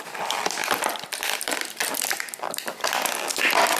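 Clear plastic toy packaging being crinkled and handled, a dense run of irregular crackles and rustles that swells loudest near the end.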